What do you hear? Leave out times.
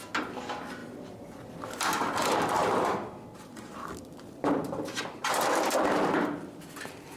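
A hand-formed sheet-metal wheel-tub panel being handled and fitted against the El Camino's steel wheel well: metal scraping and rattling.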